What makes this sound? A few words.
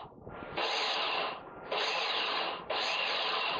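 food processor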